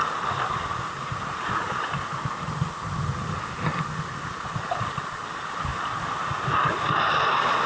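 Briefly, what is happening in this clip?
Choppy sea waves slapping and splashing against the boat, with wind buffeting the microphone as a fluttering low rumble.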